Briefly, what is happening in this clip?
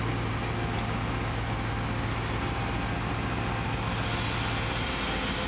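Diesel freight locomotives, including a BNSF GE ES44C4, rolling slowly past at close range, their engines running with a steady low drone.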